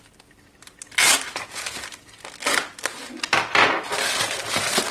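Foam packing sheet crinkling and rustling as it is unrolled by hand, in several sharp rustles after a quiet first second, then steadier rustling.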